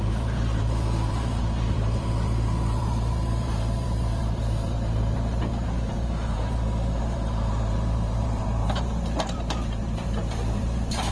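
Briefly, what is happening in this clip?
Heavy diesel engine running steadily.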